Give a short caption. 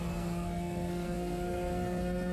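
2008 Pontiac G5's 2.2-litre Ecotec four-cylinder, with long-tube header and straight-pipe exhaust and no muffler, at full throttle, heard from inside the cabin. Its pitch climbs steadily through the gears.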